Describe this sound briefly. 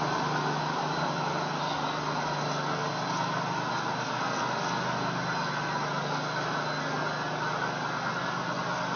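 Garden-scale model train running along the track, a steady rumble that fades slowly as it moves away.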